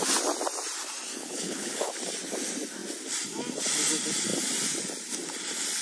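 Dry rice straw rustling and crackling in irregular bursts as hands push through it and grab at it.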